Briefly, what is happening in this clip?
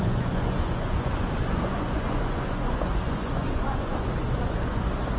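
Busy city street: steady rumble of road traffic from cars, vans and taxis.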